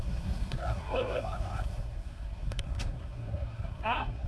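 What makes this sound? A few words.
wind noise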